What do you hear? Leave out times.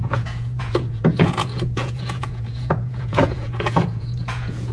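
Plastic airbox lid of a 2018 Chevrolet Silverado being worked loose and lifted off the filter box by hand. Scattered plastic clicks and knocks, some sharper than others, sound over a steady low hum.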